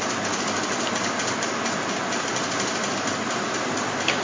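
Steady low background hiss, with a faint click at the very start and one sharp click about four seconds in, as a link is opened in the browser.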